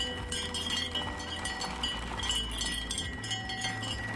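Cowbell clamped to a Holmes pedestal fan's pole clanking and ringing irregularly, a few strikes a second, as the running fan shakes it, over a low steady hum.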